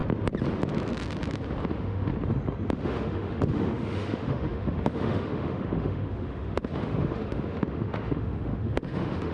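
New Year's fireworks and firecrackers going off all over a city at once: a dense, unbroken crackle of many bangs, with sharper single pops standing out here and there.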